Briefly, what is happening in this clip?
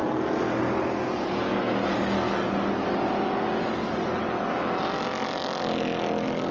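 Ford Crown Victoria V8 stock cars running laps on a dirt track, the engines rising and falling in pitch as they circle.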